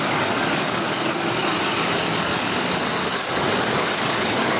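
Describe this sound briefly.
Loud, steady noise of road traffic passing close by. Vehicle horns give high-pitched toots.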